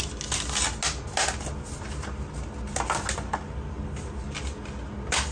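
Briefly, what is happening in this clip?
Metal steelbook cases being handled: a scattering of sharp clicks and taps as the cases are picked up, closed and set down.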